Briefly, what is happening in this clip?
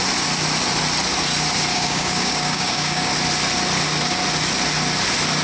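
Small engine on a hydraulic reverse-flow well drill running steadily, with muddy water and drill cuttings gushing out of the drill head and splashing onto the ground.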